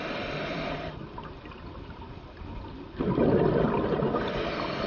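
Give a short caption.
A scuba diver's regulator breathing, heard underwater through the camera housing.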